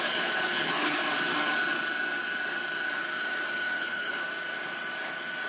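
Electric stand mixer running steadily, its beater whipping a thick, creamy paste in the bowl: a constant motor whine over a whirring hiss, dropping slightly in level about two seconds in.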